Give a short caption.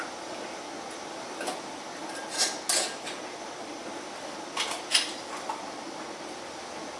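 Boiled water being poured into glass canning jars.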